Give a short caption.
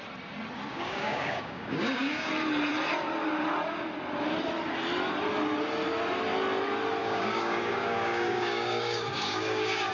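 Drift cars at full throttle on track: engines revving high, the pitch climbing and falling as they slide through the corners, over a steady rush of spinning, squealing tyres.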